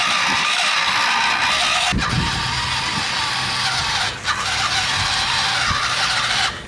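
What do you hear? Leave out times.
Electric drive motor and gearbox of a radio-controlled Fendt model tractor whining steadily as it drives through a shallow puddle.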